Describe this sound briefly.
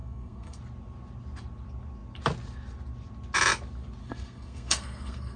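A 26-inch Minka Aire Spacesaver ceiling fan running steadily on a low speed: a low motor hum with a faint steady whine.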